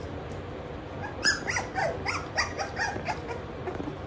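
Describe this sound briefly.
Young schnoodle puppies, about 25 days old, whimpering and squeaking in short high calls that bend up and down in pitch.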